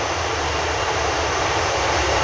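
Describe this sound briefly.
ČD Cargo class 163 Škoda electric locomotive approaching and passing close by.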